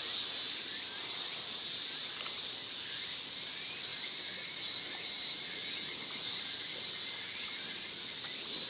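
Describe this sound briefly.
A steady, high-pitched insect chorus shrilling without a break.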